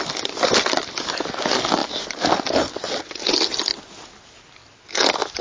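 Close handling of fishing gear: a soft tackle bag rustling and a clear plastic tackle box knocking and clacking, in irregular crinkles and clicks. It stops for about a second, then starts again.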